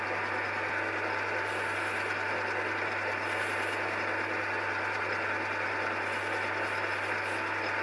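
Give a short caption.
Metal lathe turning a brass bar with a single-point cutting tool: a steady cutting noise over a low motor hum.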